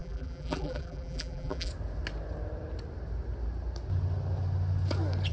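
Tennis balls struck by rackets in a rally: a sharp serve hit about a second in, then fainter hits and bounces, and two loud hits near the end. A low steady rumble runs underneath and grows louder about four seconds in.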